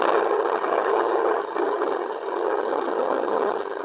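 Steady rushing of rain and running water in a storm, loudest in the first second or two and easing a little after.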